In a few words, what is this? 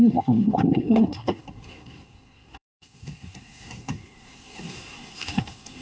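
pigeon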